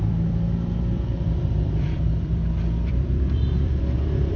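Steady low hum of a motor or engine running, with a few faint ticks over it.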